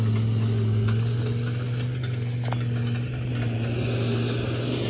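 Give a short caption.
Tractor engine running steadily while pulling a hay baler, its pitch wavering slightly with the load.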